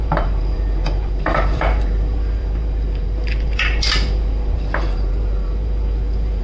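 Metal spoon clinking and tapping against stainless steel bowls and a steel tray as toppings are served: a few scattered clinks, the loudest pair about halfway through.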